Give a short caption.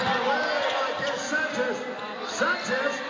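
Live game sound from a crowded gym: a basketball bouncing on the hardwood court among a steady hum of crowd and player voices, with sharp clicks and knocks scattered throughout.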